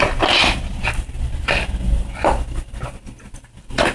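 A kitten in a plastic recovery cone eating dry kibble off a hard floor: a few irregular short crunches and scrapes, the loudest about half a second in.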